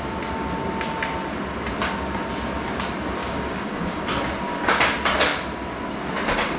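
Handling noises of gear being picked up and moved on a workbench: scattered light knocks, scrapes and rustles, a cluster of louder ones about four and a half seconds in. A faint steady whine runs under them.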